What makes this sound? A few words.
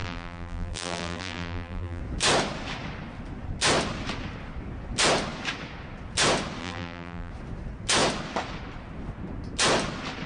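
rifle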